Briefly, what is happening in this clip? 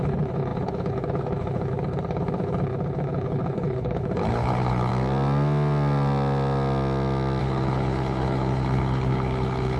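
Junior dragster's single-cylinder methanol engine idling at the starting line.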